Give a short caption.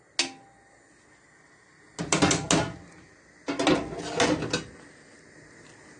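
A metal spoon clinking and scraping against an enamel plate and a metal pot as fried vegetables are pushed off the plate into the pot, in a string of sharp clinks.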